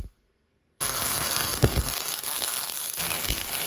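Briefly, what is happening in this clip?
Budget 3-in-1 MIG welder's arc crackling and hissing as a bead is run on steel plate.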